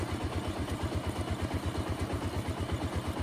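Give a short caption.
Engine-driven sugarcane juice crushing machine running steadily.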